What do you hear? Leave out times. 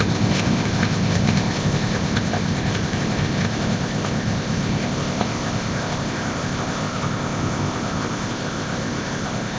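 Steady rush of the suction motor pulling air through a homemade air-column aspirator, with light ticks from cracked black walnut pieces hitting the column as the shells are sucked away from the nut meats.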